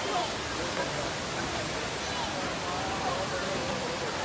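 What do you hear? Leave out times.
Steady rush of the Rain Vortex, a large indoor waterfall pouring down from a glass dome, with a crowd chattering around it.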